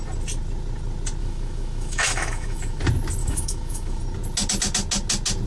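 Camper van engine idling with a low steady rumble in the cab, and about four and a half seconds in a quick run of about eight sharp metallic clicks.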